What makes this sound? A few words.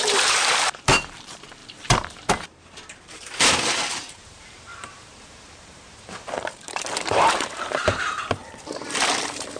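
bucket stove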